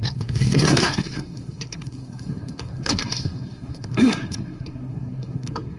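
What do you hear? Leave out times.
Small boat engine running steadily at low revs.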